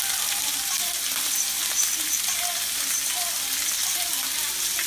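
Diced potatoes sizzling in a hot skillet as they are turned with silicone tongs, with a few light clicks of the tongs against the pan.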